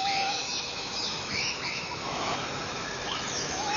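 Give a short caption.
Jungle ambience.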